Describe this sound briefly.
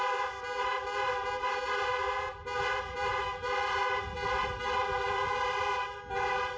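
Hundreds of MINI car horns honking together, a dense steady blare on the same few pitches with brief, ragged breaks throughout.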